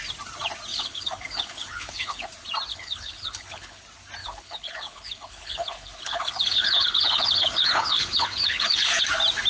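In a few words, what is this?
chicken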